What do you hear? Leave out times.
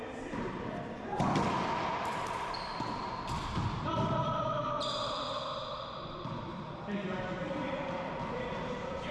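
Racquetball rally in an enclosed court: repeated sharp racquet strikes and the ball smacking off the walls and floor, echoing, with short high squeaks of sneakers on the hardwood floor.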